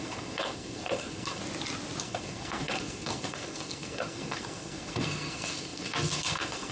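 Scattered light clicks and taps at irregular intervals from a toddler's hands handling a stainless steel dog bowl in a raised feeder stand.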